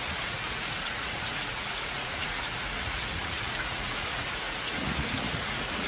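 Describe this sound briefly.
Heavy rain falling steadily.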